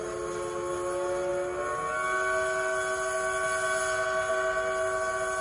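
Steam locomotive No. 192's three-chime Southern-style whistle blowing one long blast. Its chord shifts just after the start, then rises slightly and grows louder about two seconds in, and holds steady from there.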